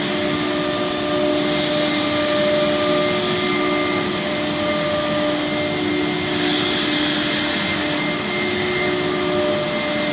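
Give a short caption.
Air-cooled spindles of a four-spindle CNC wood router cutting a board, running as a steady whine with dust-extraction noise.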